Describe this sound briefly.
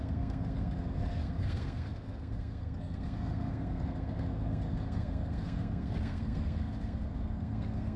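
Scania L94UB city bus with a ZF Ecomat automatic gearbox under way, heard from inside the passenger saloon: a steady engine and drivetrain drone with road noise.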